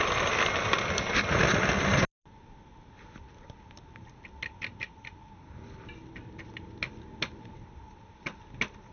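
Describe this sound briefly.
Battery-powered Dickie Toys train running.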